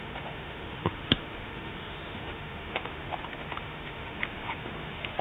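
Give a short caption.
Dachshund chewing and gnawing a piece of cartilage: faint, irregular clicks and crunches of teeth on the chew.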